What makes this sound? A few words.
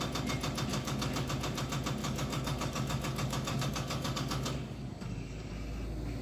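hydraulic breaker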